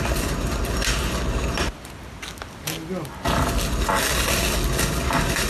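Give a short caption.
A 4K Blu-ray package being unwrapped and handled: rustling with sharp clicks of plastic and cardboard. It comes in three stretches with quiet gaps between.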